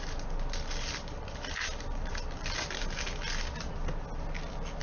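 Foil trading-card pack wrappers being torn open and crinkled, with two sharp crackles about a second apart.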